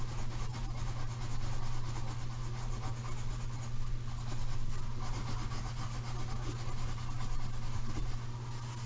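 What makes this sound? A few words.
colored pencil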